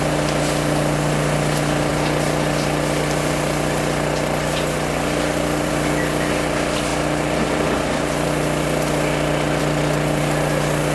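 An engine running steadily at a constant speed, giving a continuous drone, with a hiss from a fire hose stream over it.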